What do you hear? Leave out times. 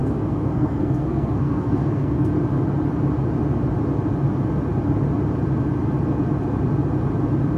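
Boeing 757-300's turbofan engines heard inside the cabin over the wing during the climb, making a loud, steady drone with a low hum.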